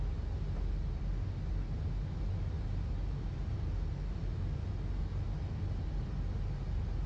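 Steady cockpit noise of an Airbus airliner in flight on approach: a constant rush of air with a low rumble underneath, unchanging throughout.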